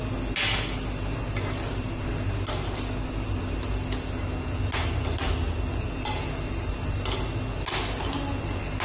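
A metal spoon clinking against a glass bowl while stirring boiled corn kernels coated in cornflour: short, irregular clinks a second or two apart over a low steady hum.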